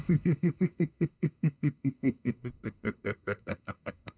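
A man's triumphant laugh: a rapid run of "ha-ha-ha" pulses, about five a second, loudest at the start and trailing off over about four seconds.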